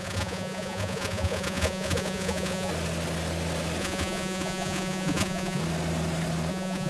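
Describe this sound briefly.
Diesel engine of a Kubota DC70 combine harvester running steadily with a deep, even hum.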